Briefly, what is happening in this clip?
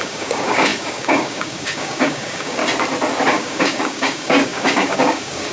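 Kitten suckling milk from a nursing bottle.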